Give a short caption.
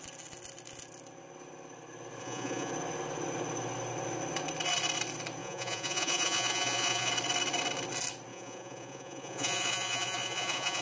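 Benchtop bandsaw running and cutting thin lite plywood wing ribs.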